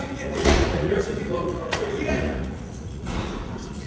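Indistinct voices with no clear words, broken by a single thump less than a second in and a sharp knock just before two seconds; quieter after that.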